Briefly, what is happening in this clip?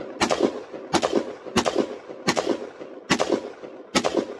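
AR-15 rifle fired in a rapid semi-automatic string.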